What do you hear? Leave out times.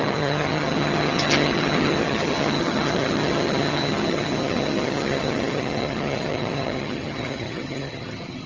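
Running machinery of a PET strapping-band production line: a steady mechanical drone with a constant high whine.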